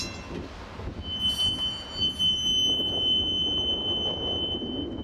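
PCC streetcar's steel wheels squealing against the rails, one steady high-pitched squeal that starts about a second in and lasts about four seconds, over the low rumble of the car rolling.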